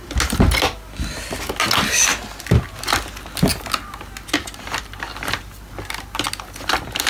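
Irregular plastic clicks, knocks and rattles from a Dyson DC15 Animal upright vacuum being handled upside down, its floor-head release pedal and brush head worked by hand.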